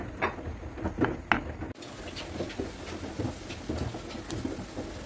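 A wooden spoon knocking a few times against a nonstick frying pan as chopped onion is stirred in oil, then, about two seconds in, the onion sizzling and crackling as it fries in the hot oil.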